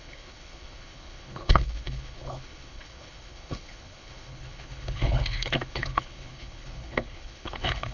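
Underwater sounds of a scuba diver at work: a sharp knock about two seconds in, then bursts of crackling, rumbling exhaled bubbles around the middle and again near the end, over a low steady hum.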